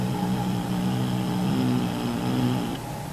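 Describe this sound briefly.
Kitten growling low and steady with a banknote clamped in its mouth: a possessive growl guarding its prize. It comes in two long growls.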